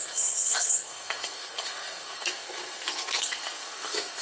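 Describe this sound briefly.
A small bird singing high, rapid trills of repeated notes.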